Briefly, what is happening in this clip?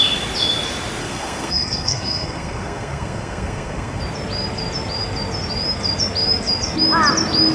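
Wild songbirds singing in woodland.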